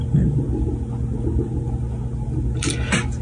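Low steady room hum, with two sharp clicks about a third of a second apart near the end.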